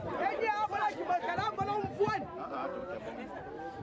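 A crowd of people talking and calling out over one another: lively overlapping chatter.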